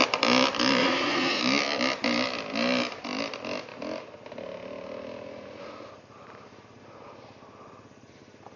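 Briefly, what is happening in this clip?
An off-road motorcycle engine approaching along a dirt track.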